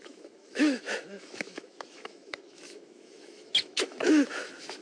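A man sobbing in grief: gasping, wheezing breaths broken by short choked cries, the loudest about a second in and again near the end.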